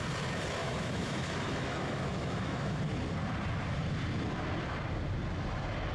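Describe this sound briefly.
Boeing 737-800's CFM56-7B turbofan engines at takeoff thrust during the takeoff roll: a loud, steady jet noise.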